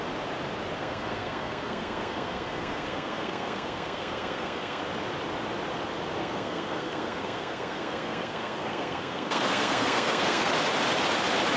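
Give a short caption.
River rapids rushing steadily, heard in three stretches that change loudness suddenly.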